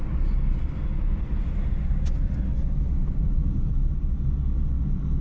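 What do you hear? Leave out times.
Steady low rumble of road and engine noise inside a moving car.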